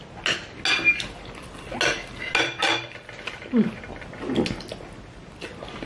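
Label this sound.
cutlery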